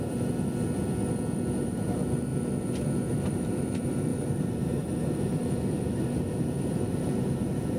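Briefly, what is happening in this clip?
Steady cabin roar of a McDonnell Douglas MD-82 airliner in flight, from its rear-mounted turbofan engines and the air rushing past the fuselage, with a steady low hum and a faint high whine running through it.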